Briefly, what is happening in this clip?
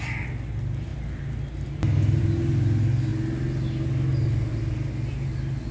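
Low, steady engine rumble.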